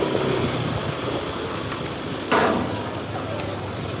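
Yamaha motor scooter running at low speed, its engine a steady low hum, with a short, sudden loud noise about two seconds in.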